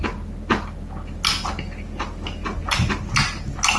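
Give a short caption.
Close-up chewing of a big mouthful of braised pork rice bowl, with short crisp clicks throughout.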